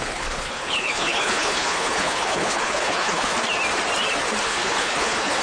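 Steady rush of flowing river water, with a few short bird chirps over it.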